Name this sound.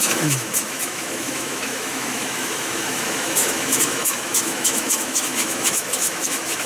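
spoon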